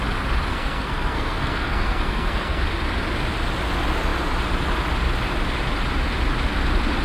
strassen- und bahnverkehr am stärksten befahrenen platz von köln - aufnahme: morgens
soundmap nrw: